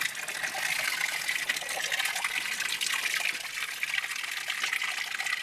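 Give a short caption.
Spring water pouring steadily from a fountain spout and splashing into a stone basin.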